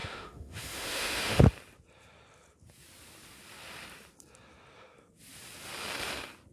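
A person blowing hard on campfire embers to fan them back into flame: three long breaths, each swelling and then stopping, with quieter inhalations between. The first blow ends in a loud low thump about one and a half seconds in.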